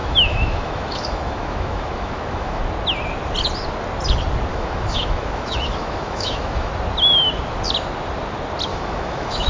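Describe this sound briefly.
Birds chirping.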